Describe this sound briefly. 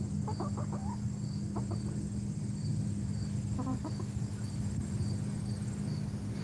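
Easter Egger hens giving a few soft, short clucks while dust bathing, over a steady low hum. A cricket chirps evenly in the background.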